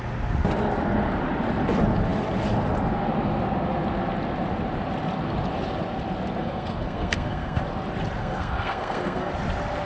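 A steady engine drone with a constant hum, mixed with wind on the microphone, plus a few faint ticks.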